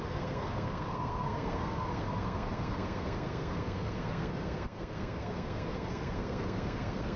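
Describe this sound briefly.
ÖBB Railjet passenger train running at high speed: a steady, loud rumble and rush of wheels on rail and passing air, with no change in pace.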